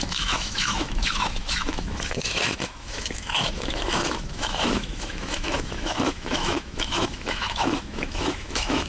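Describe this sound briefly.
A thick disc of ice bitten and crunched between the teeth close to the microphone: a continuous run of sharp cracking crunches as it is chewed, with a few louder snaps of fresh bites.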